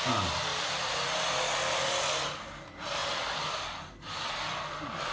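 Kyosho Mini-Z AWD RC drift car's small electric motor and drivetrain whirring as it drifts, its tyres sliding on a laminate floor. The whir dips briefly twice, a little past halfway and again about three-quarters through.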